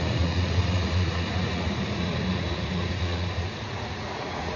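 Electric countertop blender running steadily at speed, churning a thick green liquid, with a low motor hum and a faint high whine.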